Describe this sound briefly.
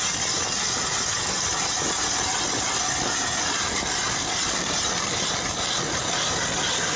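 Hand-cranked steel ice auger drilling into ice: the blades grind and rasp steadily.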